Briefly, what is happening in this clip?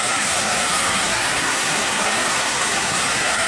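Small snow-covered mountain stream running over rocks.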